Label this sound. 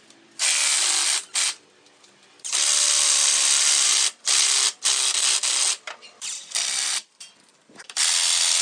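impact driver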